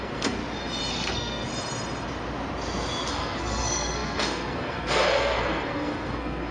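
BJA4P double-decker sealing and cutting bag making machine running: a steady mechanical din, broken by a few sharp clacks and short high-pitched squeals.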